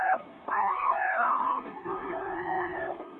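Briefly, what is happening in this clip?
Newborn pit bull puppies squealing and whimpering, several at once, in short cries that rise and fall in pitch with hardly a pause between them.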